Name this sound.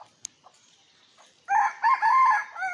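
rooster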